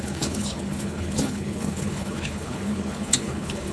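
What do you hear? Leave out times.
Stir-frying egg fried rice in a wok over a steady, loud, low rumble from the gas wok burner, with the rice sizzling and scraping as it is tossed. A metal ladle clanks sharply against the wok several times at irregular intervals.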